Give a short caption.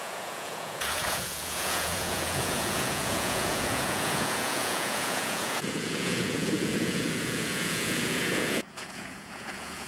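4x4 off-road vehicle engines under load, driving through water and mud, with water splashing and wind on the microphone. The sound changes abruptly several times as one short clip cuts to the next, and in the later stretches an engine holds steady revs.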